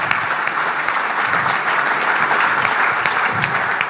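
Audience applauding, with one nearby pair of hands clapping sharply at about three claps a second over the general applause.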